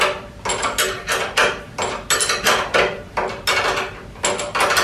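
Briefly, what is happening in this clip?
Hand wrench tightening the bolts of a go-kart's rear axle bearing: quick runs of metallic clicking.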